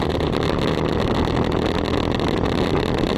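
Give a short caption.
Sport motorcycle engine heard from a handlebar-mounted camera while riding, its note rising and falling with the throttle, under a loud, steady rush of wind and road noise that buries most detail.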